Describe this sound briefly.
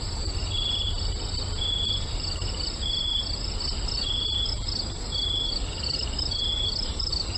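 Crickets chirping steadily in a fast, pulsing trill.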